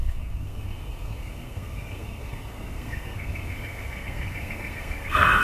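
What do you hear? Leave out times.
Male ruffed grouse drumming.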